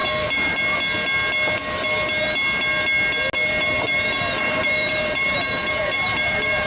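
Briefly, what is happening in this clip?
Pere Marquette 1225, a Lima-built 2-8-4 Berkshire steam locomotive, hissing steadily as steam escapes around its cylinders, with faint steady tones riding on the hiss.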